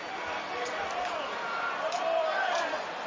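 Excited shouting of players celebrating, with several sharp hand slaps from high-fives, over steady stadium background noise.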